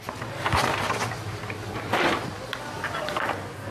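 Handling noise: soft rustles and scattered light clicks as papers and a handheld calculator are picked up and its keys pressed, over a low steady hum.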